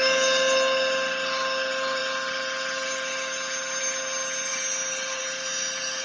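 CNC router spindle running with a steady whine as its bit cuts a sliding dovetail slot along a walnut board.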